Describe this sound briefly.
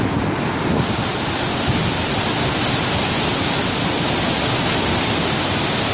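Muddy river in flood rushing past in a loud, steady roar of churning water, with deeper surges now and then.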